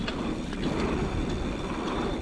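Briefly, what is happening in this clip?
Mountain bike rolling fast over dirt.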